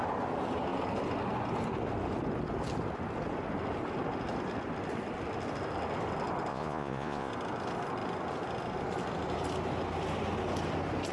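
Passing street traffic: a car goes by just after the start. The noise eases off in the middle, then a vehicle's low engine rumble builds as another approaches near the end.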